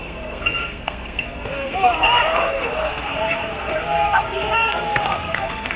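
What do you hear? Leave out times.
Live court sound at an outdoor college tennis match: distant voices of players and people around the courts, with scattered sharp clicks of ball strikes and footwork.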